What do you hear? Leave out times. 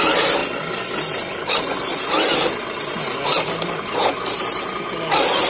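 RC rock crawler's electric motor and gearbox whirring in short, irregular stop-start bursts as it is driven in small throttle blips up a rock face.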